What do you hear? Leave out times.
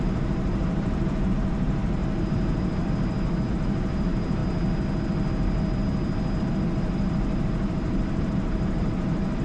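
Helicopter in flight heard from inside the cabin: a loud, unchanging drone of turbine and rotor with a thin, steady high whine over it.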